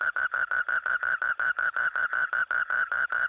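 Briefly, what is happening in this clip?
Asian common toad (bangkong) calling: a male's long, steady trill of rapid pulses at one pitch, carrying on without a pause, the advertisement call made to attract a mate.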